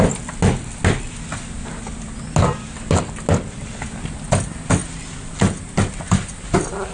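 A series of about a dozen sharp clicks at uneven intervals, roughly one or two a second.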